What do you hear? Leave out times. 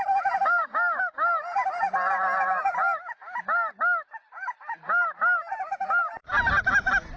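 A large flock of snow geese calling overhead.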